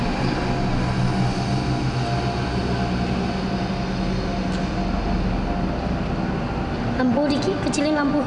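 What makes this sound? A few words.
drone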